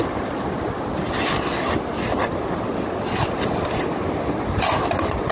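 Metal shovel digging into wet beach sand: a series of gritty scraping strokes, with a quick cluster of scrapes about four and a half seconds in, over steady surf and wind noise.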